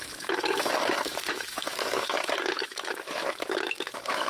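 Spiny sea-snail shells dropped by the handful into a metal cooking pot of hot oil with sautéed aromatics, knocking and clattering against each other and the pot's sides, over a sizzle.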